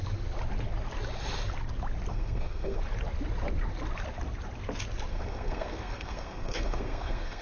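Wind rumbling on the microphone and water against the hull of a small drifting boat, with a short hiss about a second in and a few sharp clicks later on.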